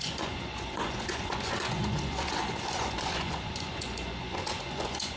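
Hands handling a small cardboard box and a metal L-shaped TV antenna connector on a hard surface: scattered light clicks, taps and rustles of packaging, with the sharpest knocks right at the start and about half a second in.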